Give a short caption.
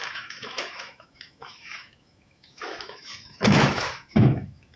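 Cloth rustling and swishing as a folded chador is unfolded and shaken out by hand, in a string of uneven bursts.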